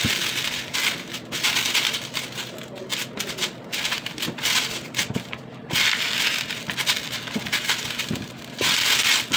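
Banana leaves crinkling and rustling in several spells as they are handled and pressed onto a hot iron pan to wilt them soft.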